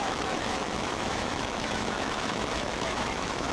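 Rain falling on umbrellas: a dense, steady crackling hiss of countless drops.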